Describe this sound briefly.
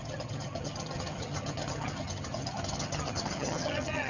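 A car engine running steadily with people talking around it.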